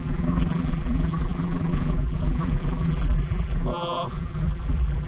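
Royal Enfield Classic 500's single-cylinder engine running steadily under way, a fast, even thump from the exhaust. Freshly serviced, the engine now runs smoothly.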